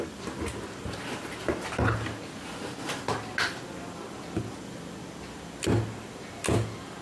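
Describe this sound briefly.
A plastic tub's snap-on lid is pulled off with a few clicks.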